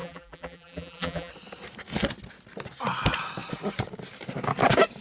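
A cardboard shipping box being handled and tipped: irregular scraping, rubbing and light knocks of cardboard, with louder scuffs about one and a half, two and a half and four and a half seconds in.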